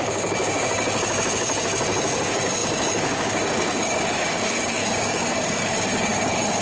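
PZL-Świdnik Mi-2 helicopter hovering low: the steady whine of its twin turboshaft engines over the fast chop of the main rotor blades.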